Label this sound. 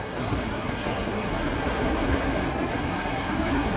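ocean waves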